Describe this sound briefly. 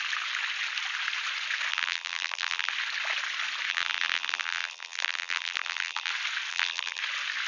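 Small forest stream splashing over rocks in little cascades: a steady, even rush of water with no low rumble.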